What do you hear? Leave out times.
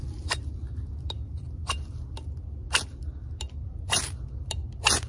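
Ferro rod scraped hard along the squared 90-degree edge of a Nedfoss 15-inch hatchet's steel head to throw sparks.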